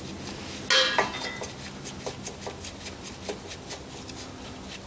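Metal hex key clinking against the steel drain plug of a Volkswagen Tiguan's rear differential as the plug is worked loose: two sharp ringing clinks about a second in, then a few faint ticks.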